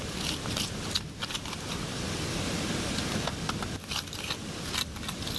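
Steady rush of a nearby waterfall, really loud, with repeated scraping and clinking of a small hand tool against bedrock and gravel as material is dug out of a crevice.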